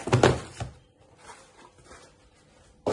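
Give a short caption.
Cardboard Amazon mailer being torn open and handled, with rustling and scraping of cardboard.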